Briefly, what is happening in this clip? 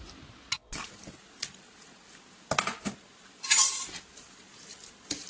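Metal masher pressing into boiled cassava pieces in a plastic bowl.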